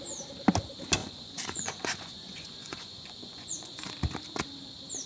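Scattered clicks and knocks from handling a motorcycle's seat and fuel-tank area, over a steady high insect drone with several short high downward chirps.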